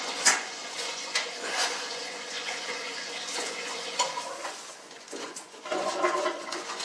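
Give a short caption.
Gloved hands scraping and pulling lint and dust out of a clothes dryer's cabinet, with rustling and sharp knocks against the sheet metal.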